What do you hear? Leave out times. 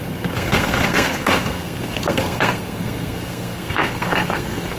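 Scattered short clicks and crinkles of hands handling a kite made from a plastic garbage bag, with its thin sticks and thread, over a faint steady low hum.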